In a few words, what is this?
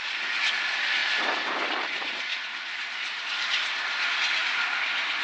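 drone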